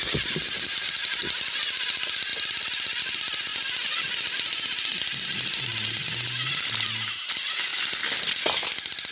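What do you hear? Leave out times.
Battery-powered Thomas & Friends toy engines running on plastic track, their small motors and gears making a steady buzzing rattle.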